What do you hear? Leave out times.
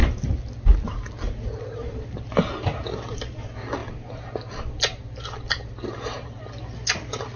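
Close-up chewing and biting of a crunchy fried chicken wing coated in crushed Flamin' Hot Cheetos.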